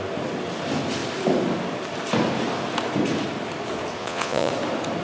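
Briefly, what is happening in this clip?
Bible pages being turned: soft paper rustling with a few light ticks and knocks in a quiet room.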